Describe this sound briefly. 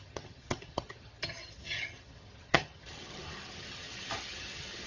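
Cooking sounds: scattered sharp knocks and clinks of utensils and a spatula against a tawa and clay pots.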